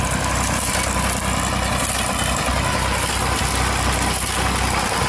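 1958 Fordson Dexter tractor engine running steadily as it pulls a 1941 McCormick reaper and binder through standing oats.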